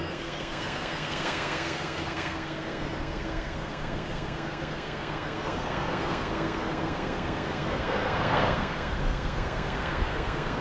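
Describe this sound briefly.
Boeing 737-800 jet engines rumbling as the airliner rolls out along the runway after touchdown.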